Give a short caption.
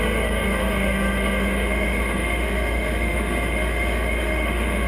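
Motorcycle engine of a sidecar outfit running steadily under way.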